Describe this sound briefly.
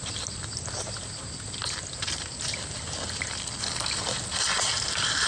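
Thin stream of water trickling down a rock-and-soil channel.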